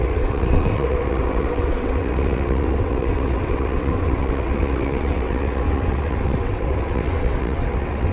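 Spirit Airlines Airbus A321-231's IAE V2500 turbofans at climb power as the jet climbs away after takeoff: a steady jet roar, heavy in the low end, with a faint steady tone over it.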